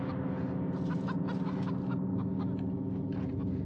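Horror-film soundtrack: a steady, low droning hum with short chicken clucks over it.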